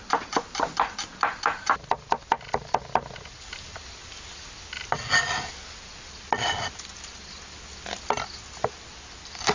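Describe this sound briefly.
Chopping with a blade on a wooden board: a quick, even run of about sixteen chops.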